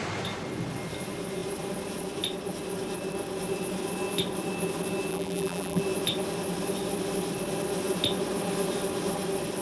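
Seismic reflection profiling equipment: a short, sharp tick repeating evenly about every two seconds over a steady electrical hum and a faint high tone, each tick marking one sound pulse of the survey.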